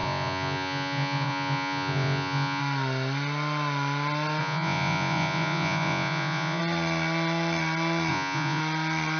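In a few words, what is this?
chainsaw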